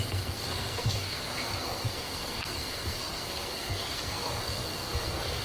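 Crickets trilling in a steady high-pitched drone, over a low uneven rumble on the microphone and a few faint clicks.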